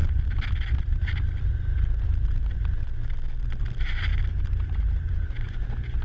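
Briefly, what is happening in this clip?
Engine of the small vehicle towing the sled, running steadily with a loud low rumble.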